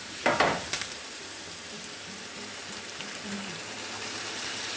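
Strawberries frying in a hot pan, sizzling, with a loud flare of sizzle about half a second in. Balsamic vinegar is poured into the pan near the end, and the hiss grows louder.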